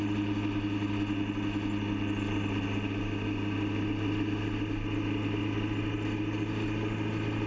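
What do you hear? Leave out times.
Motorcycle engine running steadily at cruising speed.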